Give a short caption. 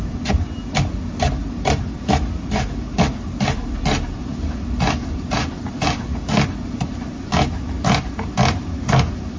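Chef's knife chopping an onion on a plastic cutting board.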